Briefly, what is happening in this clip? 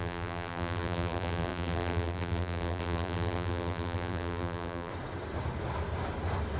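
Norfolk Southern freight train's open-top hopper cars rolling over a steel girder bridge. A heavy steady rumble with the wheels clacking over the rail joints swells and fades as the cars pass.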